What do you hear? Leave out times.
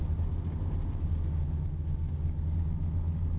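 1947 Bombardier snowmobile's engine running steadily under way, heard from inside its cabin as a loud, low drone that swells and eases slightly in strength.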